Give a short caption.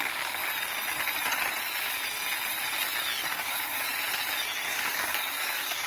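Plastic wheels of a toy double-decker bus rolling over a rough concrete wall top as it is pushed slowly by hand: a steady, gritty rattle.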